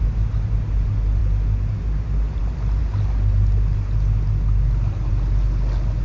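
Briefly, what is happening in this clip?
Wind buffeting the microphone: a steady low rumble that keeps shifting in level.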